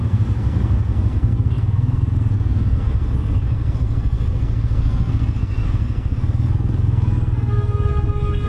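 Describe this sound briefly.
Road traffic held up in a jam, engines running steadily.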